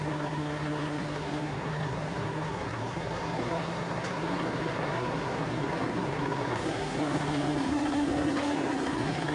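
Heavy diesel engine of a mobile crane running steadily as it lifts, its pitch shifting slightly a couple of times.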